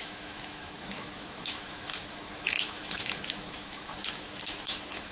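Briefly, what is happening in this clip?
Foil and plastic wrappers of chocolate surprise eggs being torn open and crinkled in two spells, with scattered sharp clicks and snaps in between.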